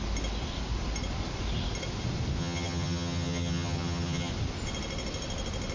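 Pedestrian crossing signal's audible beeper: slow, evenly spaced high-pitched beeps while the red man shows, switching about four and a half seconds in to rapid beeping as the green man lights, the signal that it is safe to cross. Road traffic noise underneath.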